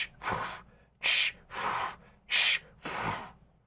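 A woman's breathless, wheezing laughter: three loud gasping breaths, each followed by a softer one, with no words.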